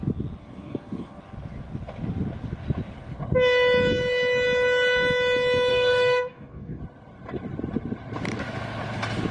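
Indian Railways diesel locomotive air horn sounding one steady note for about three seconds over the rumble of the approaching train. Near the end the rumble of the oncoming diesel locomotives grows louder.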